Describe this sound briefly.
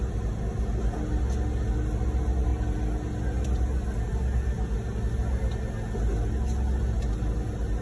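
Concrete pump truck running under load while pumping concrete: a steady, loud, deep rumble from its diesel engine and pump that swells and eases unevenly, with a steady hum over it.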